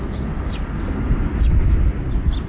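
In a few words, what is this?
birds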